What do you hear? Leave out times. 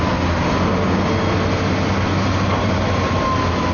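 Hitachi Zaxis 250LCN excavator's diesel engine running steadily under load as it digs, swings and dumps soil into a dump truck, with a high whine that wavers slightly in pitch.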